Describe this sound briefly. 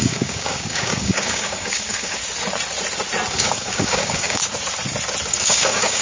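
Wooden bullock cart rolling along a rough dirt farm track: irregular knocks, creaks and rattles.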